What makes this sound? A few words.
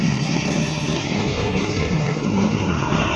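motorcycle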